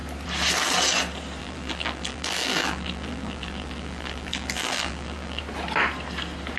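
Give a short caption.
Kalguksu noodles being slurped from the hot soup in several loud, short slurps, with chewing and small clicks of chopsticks and spoon between them.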